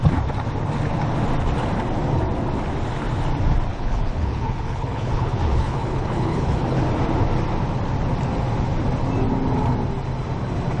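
Sunseeker motor yacht's diesel engines running in a steady low drone as it cruises past at slow speed, with a hiss of water along the hull.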